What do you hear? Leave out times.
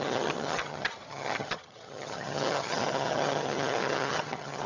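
Skateboard wheels rolling over rough concrete and asphalt, with several sharp clacks of the board popping and landing.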